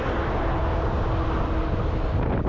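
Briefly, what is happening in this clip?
Wind buffeting the microphone of a moving electric ride, over the steady whine of an electric hub motor that drifts slowly in pitch with speed.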